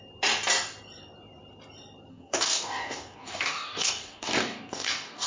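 Hand mixing water into wheat flour in a steel bowl to form dough: short rustling, scraping strokes, a pair about half a second in, then a run of about two a second from about two and a half seconds in.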